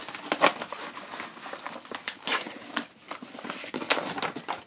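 A paper mailing envelope being torn open and handled, with a dense run of irregular crinkling and rustling crackles.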